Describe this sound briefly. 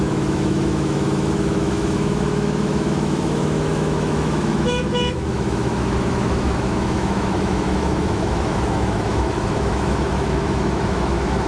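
Old Divco milk truck on the move, heard from inside its cab.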